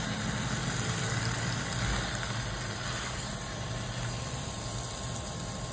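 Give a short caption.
A plastic spatula stirring and turning fried catfish pieces in thick curry sauce in a nonstick pan, over a steady low hum.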